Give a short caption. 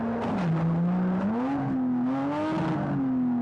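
Engine of a rear-wheel-drive banger race car heard from inside the cabin, the revs rising and falling slowly as it laps the track.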